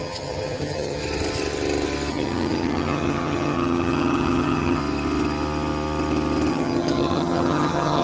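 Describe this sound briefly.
Small two-stroke engine of a Blade GP 767 backpack power sprayer running steadily at a constant speed while driving its spray pump, growing louder as it comes close.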